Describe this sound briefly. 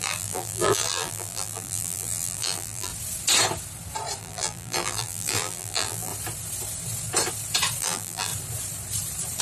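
A metal spoon stirs and scrapes grated coconut roasting in a frying pan, with irregular scrapes and taps against the pan.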